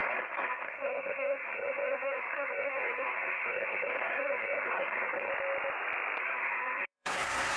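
Crackling, band-limited radio static with a beeping tone keyed in short and long pulses like Morse code. After a brief cut about three-quarters of the way in, a studio audience applauds.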